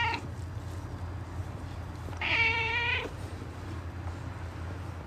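Domestic cat giving two short meows about two and a half seconds apart while being stroked along the back, asking for more petting.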